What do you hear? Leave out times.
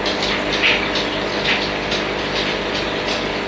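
Aquarium equipment running: a steady hum with a fine, irregular crackle of moving water and bubbles.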